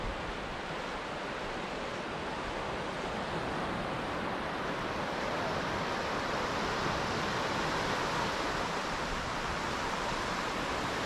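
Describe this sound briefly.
Steady hiss of surf as small waves break and wash up a sandy beach, with wind buffeting the microphone in the low end.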